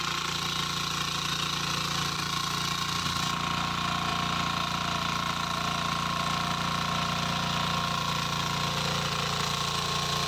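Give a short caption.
Shrachi power weeder's single-cylinder engine running steadily under load while its rotary tines till the soil.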